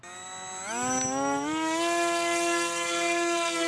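Electric motor and pusher propeller of an AirModel Sword EPP flying wing spinning up, a whine that rises in pitch over about two seconds and then holds steady as the wing is hand-launched.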